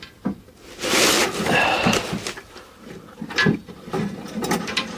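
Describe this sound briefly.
The metal television chassis knocking and scraping against the wooden console cabinet as it is wrestled loose.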